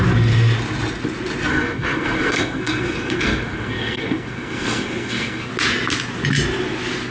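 Metal parts of a CNC plasma cutter's torch mount being handled and taken off: scattered light clicks and knocks, the sharpest about five and a half seconds in.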